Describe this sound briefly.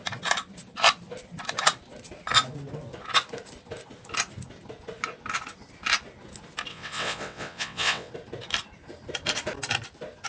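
Steel bolts clinking against metal as they are dropped by hand into the camshaft bearing caps of a Ford Transit diesel cylinder head: a string of sharp, irregular metallic clicks.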